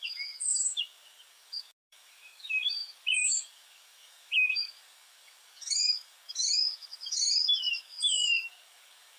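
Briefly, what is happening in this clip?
Several small birds chirping and singing.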